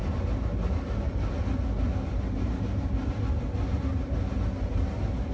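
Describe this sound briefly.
Steam rack locomotive of the Snowdon Mountain Railway pushing its carriage uphill, heard from inside the carriage: a loud, steady low rumble of the engine and running gear.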